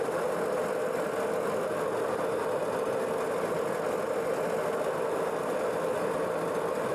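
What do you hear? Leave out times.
Zero-turn riding mower's engine running steadily at mowing speed as it cuts pasture grass.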